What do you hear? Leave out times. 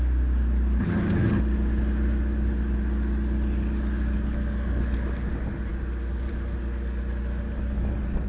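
Steady low hum of a motor vehicle's engine running close by.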